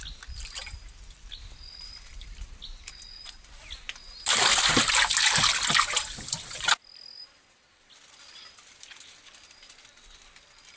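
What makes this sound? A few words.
water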